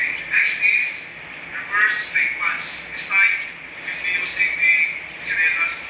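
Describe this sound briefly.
Indistinct voices talking on and off, with no words that can be made out.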